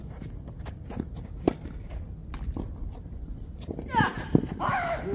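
Tennis rally on a hard court: sharp racket hits on the ball and lighter bounces, the loudest hit about one and a half seconds in and another about four and a half seconds in. A person's voice calls out near the end.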